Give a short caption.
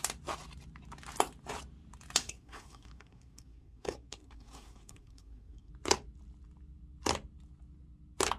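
Thick green clay slime being stretched, squeezed and poked by hand, giving irregular sharp pops and crackles as the air bubbles in it burst.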